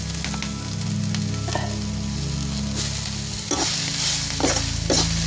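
Chopped boiled wild greens sizzling as they hit hot oil with fried onion and green chilli in a kadhai, then being stirred with a metal ladle that scrapes and knocks against the pan several times. The sizzling grows louder about halfway through, over a low steady hum.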